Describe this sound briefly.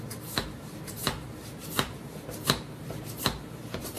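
Chef Caron hand wine vacuum pump, stainless steel and ABS plastic, worked up and down on a silicone stopper in an opened wine bottle to draw the air out.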